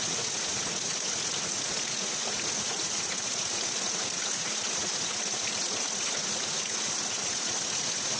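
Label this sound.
rain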